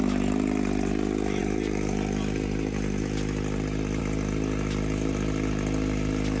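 Kawasaki Z900 inline-four engine idling steadily just after being started, easing slightly in level in the first half second.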